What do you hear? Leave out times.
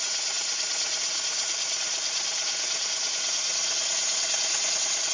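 Gauge one GWR 14xx model tank locomotive being run on compressed air for its first test turn: a steady hiss of air through the cylinders as the motion turns over.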